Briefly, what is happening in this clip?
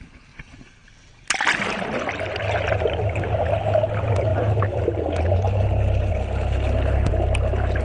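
Underwater rush and bubbling of churning sea water, heard by a camera plunged below the surface beside a boat's hull, with a heavy low rumble.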